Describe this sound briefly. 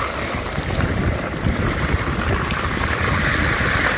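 Storm waves breaking and washing over a pebble beach.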